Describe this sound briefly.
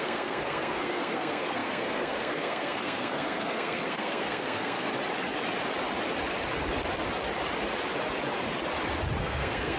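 Water rushing steadily through a breach torn in a beaver dam, pouring through the gap as churning whitewater. A few brief low bumps come through now and then.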